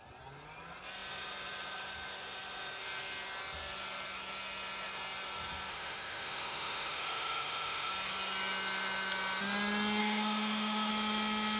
Sound effects > Objects / House appliances
TOOLPowr-Samsung Galaxy Smartphone, CU Fine Tool, Start, Run in Various Speeds, Low to High to Low, Shut Off Nicholas Judy TDC
A fine tool start, run in various speeds low to high to low and shut off.